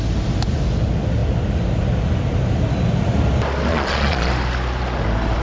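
Tide-pool water sloshing and surf washing over lava rock, heard from a camera held at the water's surface, with a heavy low rumble throughout. A wave surge makes the rush brighter and hissier from about three and a half seconds in.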